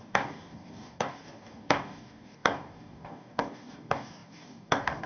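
Chalk writing on a green chalkboard: sharp taps and short strokes, about one a second, as letters are written, with two quick taps close together near the end.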